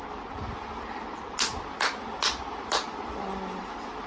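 Four sharp hand claps, evenly spaced about half a second apart, starting a little after one and a half seconds in.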